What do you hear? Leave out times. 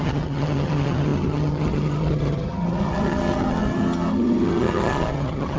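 BMW M3 race car's engine at racing speed, with tyre and wind noise.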